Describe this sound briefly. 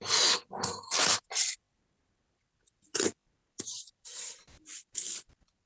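Plastic circle template handled and slid over paper: a few short, irregular scraping and rustling noises.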